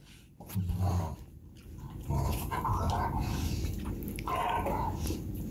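Dog growling in about three short bouts, the first about half a second in and the last near five seconds.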